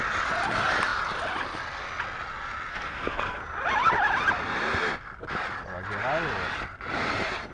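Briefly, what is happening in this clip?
Electric motors and geared drivetrains of radio-controlled rock crawlers, an Axial Wraith and a Twin Hammer, whining as they climb over rocks.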